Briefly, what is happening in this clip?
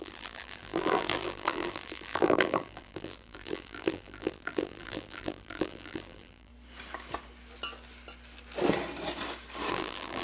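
A Black & Decker router's plastic housing being handled on a wooden workbench: scattered clicks and knocks as it is turned and set down, with stretches of rubbing as a paper towel wipes the dirt off it.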